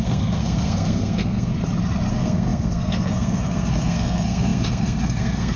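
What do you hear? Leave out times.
Powerboat engines running steadily at low, idle-like throttle: a deep, even rumble.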